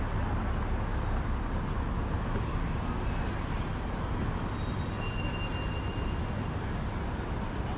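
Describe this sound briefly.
Steady road traffic on a busy city avenue: cars passing in a continuous rumble of engines and tyres.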